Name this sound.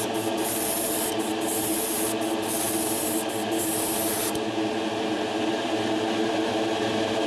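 airbrush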